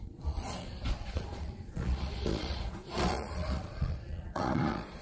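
A man breathing heavily and snorting through the nose close to a handheld phone's microphone, over a low handling rumble. A sharper, louder rustle comes about four and a half seconds in.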